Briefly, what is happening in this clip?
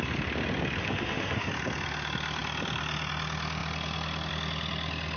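Old IFRON front-end loader's diesel engine running steadily while it works.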